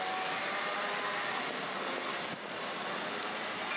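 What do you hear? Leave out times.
Alstom Citadis 302 tram rolling slowly into a station stop.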